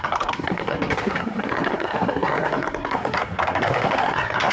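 Sustained automatic gunfire: a rapid, unbroken stream of shots, several weapons firing over one another, aimed up at a helicopter.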